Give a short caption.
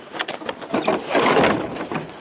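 Rustling, scattered clicks and knocks of a person moving about with a handheld camera.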